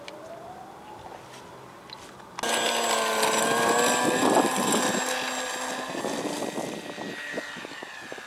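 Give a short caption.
Radio-controlled model airplane motor and propeller: first faint, its pitch rising and falling as it flies about.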